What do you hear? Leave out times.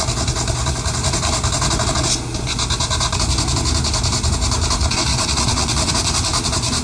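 Derwent Inktense pencil scratching on paper in rapid, even, short strokes as an area is coloured in. A steady low rumble runs underneath.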